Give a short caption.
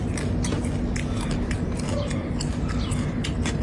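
Close-miked eating of rice mixed by hand: chewing with many sharp, irregular mouth clicks and smacks, over a steady low hum.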